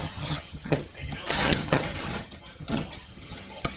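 Cardboard shipping box being cut and pulled open: a series of short knocks and scrapes of cardboard, with a louder scraping burst a little under two seconds in.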